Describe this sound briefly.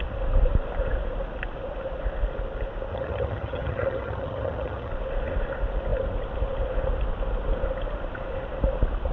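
Underwater sound picked up by a camera below the surface: a steady, muffled hum with a low rumble underneath and scattered faint clicks.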